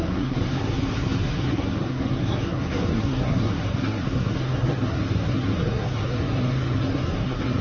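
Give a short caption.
Steady low mechanical hum that does not change, with a few faint light clinks of steel tableware.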